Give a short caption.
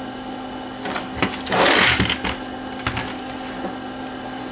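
Scattered plastic clicks and knocks from a CD player's loading mechanism and disc-clamp assembly being handled and set back in place.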